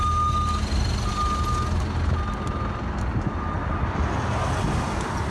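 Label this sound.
reversing alarm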